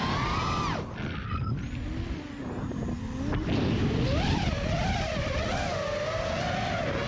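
FPV quadcopter's electric motors and propellers whining, the pitch rising and falling with the throttle. About a second and a half in the whine drops sharply as the throttle is cut, stays low, then climbs back and wavers with quick throttle changes about three seconds in.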